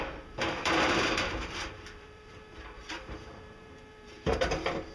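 Thin sheet metal being handled on a metal workbench: a sharp clank at the start, then a louder clattering rattle lasting about a second as the sheet is moved, and another short clatter near the end, over a faint steady hum.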